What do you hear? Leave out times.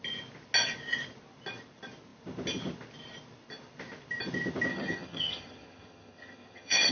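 Metal forks clinking and scraping against dinner plates in scattered, irregular taps, each with a short ring.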